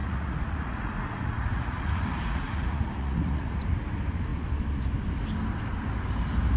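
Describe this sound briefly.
Steady street traffic noise from passing cars.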